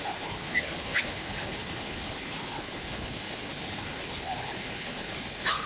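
Steady rushing of a tall waterfall plunging into its pool. A few short, sharp high calls cut through it about a second in and again near the end.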